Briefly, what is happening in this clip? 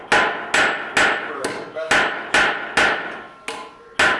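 Hand hammer forging red-hot steel held in tongs on a small post anvil.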